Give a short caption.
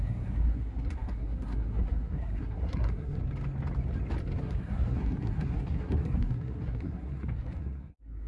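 Suzuki Vitara (Sidekick) 1.6-litre 8-valve four-cylinder engine running at low revs in low-range four-wheel drive, heard from inside the cabin, with the engine note rising and falling as it crawls over rough ground.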